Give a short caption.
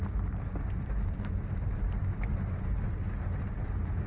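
A car driving slowly on a wet road in the rain, heard from inside the cabin: a steady low rumble of engine and tyres, with rain falling on the car and a few light taps of drops.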